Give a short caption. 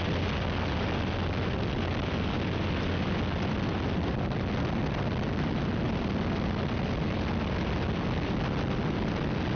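Open-cockpit biplane in takeoff and climb: its engine and propeller run steadily under heavy wind rush over the microphone, an unbroken roar with a strong low hum.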